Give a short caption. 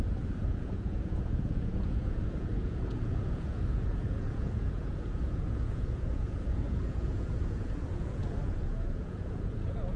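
Busy pedestrian street ambience: indistinct voices of passers-by over a steady low rumble.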